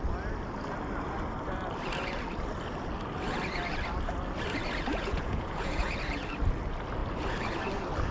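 Wind buffeting the microphone over the steady wash of sea waves, with brighter surges of surf every second or so.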